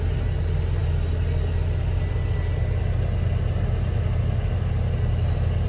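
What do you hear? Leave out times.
Caterpillar D11 bulldozer's diesel engine heard from inside the cab, running loud and steady as the dozer drives.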